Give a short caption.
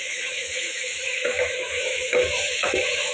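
Drumstick and tomato pieces sizzling in an open pressure-cooker pot with a steady hiss.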